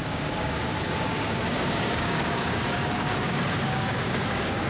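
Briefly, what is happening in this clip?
Engines of the Uber Boat 'Meteor Clipper' passenger catamaran running loud and steady as the boat pulls away and gathers speed.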